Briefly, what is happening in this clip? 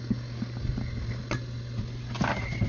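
Hot-air gun running with a steady low hum.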